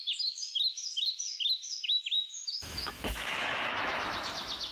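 Bird chirps repeating about three times a second, then, about three seconds in, a single shot with a long rushing tail that fades while the chirping goes on.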